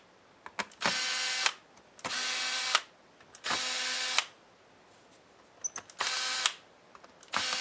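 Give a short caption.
Small electric screwdriver running in eight short bursts as it backs out the laptop heatsink's screws.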